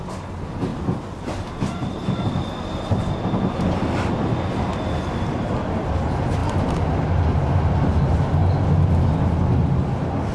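Tram running on its rails and gathering speed, the low rumble growing steadily louder, with occasional clicks from the track. A thin high whine sounds for about four seconds starting about two seconds in.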